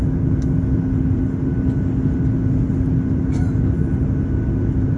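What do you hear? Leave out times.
Aircraft cabin noise during descent to landing: a loud, even rush of engine and airflow noise with a steady low hum through it.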